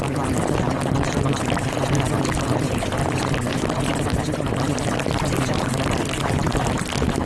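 Steady pouring, bubbling water sound full of small pops and clicks, over a low steady hum.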